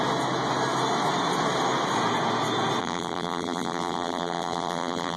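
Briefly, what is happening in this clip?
Blue Angels F/A-18 Hornet jet engines running on the ramp before taxi, heard as a steady, even rushing noise.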